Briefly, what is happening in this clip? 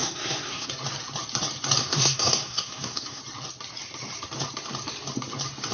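Wire whisk beating thick lentil batter in a stainless steel bowl: quick, repeated scraping and clicking strokes of the wires against the metal. The batter is being beaten in one direction until it turns light and airy.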